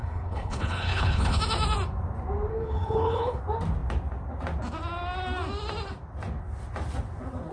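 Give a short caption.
Goats bleating, several calls in turn, some high and arching up and falling, others lower and wavering, over a low rumble.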